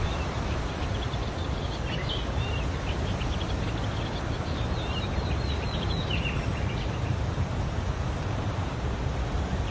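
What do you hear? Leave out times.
Songbirds chirping and calling in short scattered bursts over a steady rustle of leaves in the wind.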